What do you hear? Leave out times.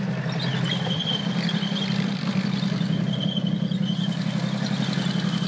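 Cromwell tank's Rolls-Royce Meteor V12 engine running steadily.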